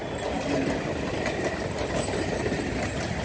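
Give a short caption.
Sri Lanka Railways Class M11 diesel locomotive (EMD WDG-4D type) approaching.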